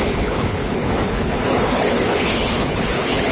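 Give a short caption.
Seoul Subway Line 1 electric train pulling out of an underground station: a steady rumble of wheels on the track.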